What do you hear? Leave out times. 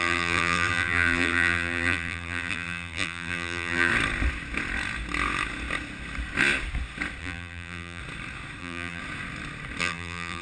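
Dirt bike engine being ridden, revving up and down again and again as the throttle opens and closes, with rumble from the ride.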